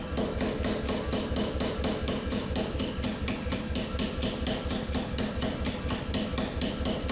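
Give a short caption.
Anyang pneumatic power hammer striking a hot steel knife blade through a hand-held top tool.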